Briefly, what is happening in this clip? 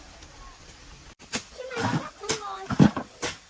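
Hand shovel and hoe digging sand and soil and tipping it into a plastic bucket.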